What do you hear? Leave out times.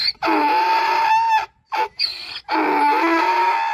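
Donkey braying.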